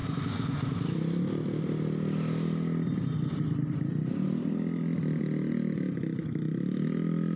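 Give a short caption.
Vespa scooter engine running continuously.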